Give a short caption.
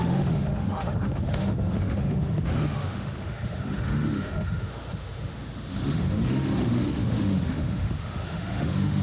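Engine of a modified off-road 4x4 on big mud tyres revving hard several times, its pitch rising and falling with each blip of the throttle.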